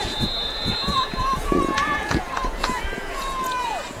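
Football stadium crowd ambience: scattered voices and shouts over a noisy background, with a thin steady high tone over the first second and a half and a held call that falls in pitch near the end.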